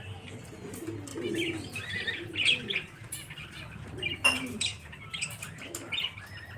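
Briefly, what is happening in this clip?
Domestic pigeons cooing over and over, low and throaty.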